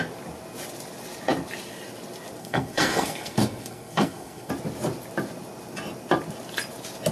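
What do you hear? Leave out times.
Briggs & Stratton vertical-shaft engine block, crankshaft fitted, being turned over and set down on the workbench.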